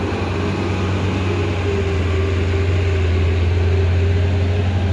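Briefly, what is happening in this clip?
Heavy diesel truck engine idling steadily.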